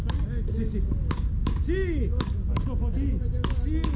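Wooden beach-racket paddles hitting the ball back and forth in a rally: a string of sharp knocks, several in quick succession, roughly every half second to second.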